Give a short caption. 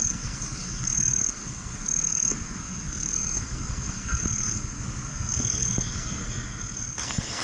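Forest insects.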